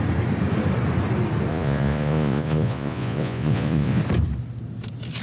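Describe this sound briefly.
A car door stands open while someone climbs into the seat.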